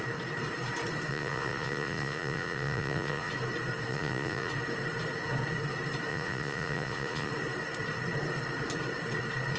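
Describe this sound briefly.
Electric dough mixer running steadily as its kneading shaft turns through a heavy batch of dough: an even motor hum with a constant high whine.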